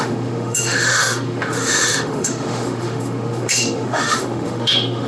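Metal spoon scraping lemon curd out of a small glass jar: about five short scrapes, a second or so apart.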